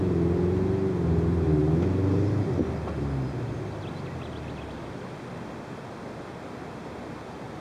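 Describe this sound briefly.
First-generation Subaru Forester's flat-four engine labouring up a very steep, loose climb, its revs wavering up and down.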